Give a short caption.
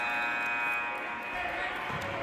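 Basketball bouncing on a gym floor, with players' voices echoing around a large gym.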